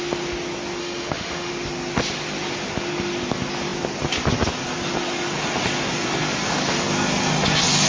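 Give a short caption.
Packing-line machinery running with a steady hum made of several tones.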